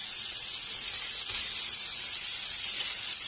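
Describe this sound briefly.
Flour-dredged carp pieces frying in hot oil in two frying pans: a steady high sizzle, with a few light knocks now and then.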